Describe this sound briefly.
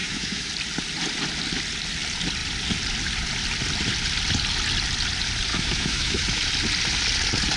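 Meltwater trickling and running over and under the ice of a frozen creek and waterfall.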